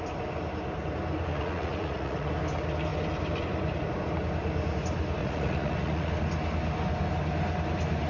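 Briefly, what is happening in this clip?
Toy steam-style locomotive running on its toy track: a steady whir of its small motor and gears.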